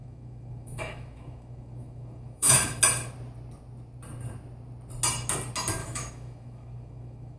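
Metal clinks of pliers working on a steel quick-disconnect pin and its spring: two sharp clinks about two and a half seconds in, then a quick cluster of lighter clinks around five to six seconds in.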